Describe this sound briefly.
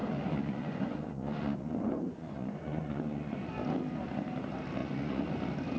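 Hot rods and street cars cruising past at low speed, their engines and exhausts running together in a steady low rumble.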